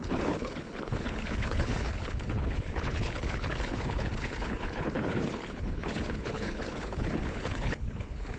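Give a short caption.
Mountain bike descending a rough dirt singletrack, with tyres crunching over dirt and rocks and the bike and the trail tools strapped to it rattling and clattering in a fast, constant stream of knocks.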